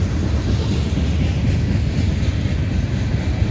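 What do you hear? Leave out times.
Freight train cars (tank cars, covered hoppers and gondolas) rolling steadily past, their steel wheels on the rails making a loud, continuous low rumble.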